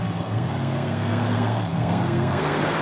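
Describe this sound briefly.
Monster Jam trucks' engines revving hard during a race, the pitch rising and falling, with a loud noisy surge of engine and dirt around a truck's jump.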